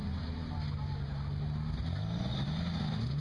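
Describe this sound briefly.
Competition rock buggy's engine running under load as it crawls up a rocky slope.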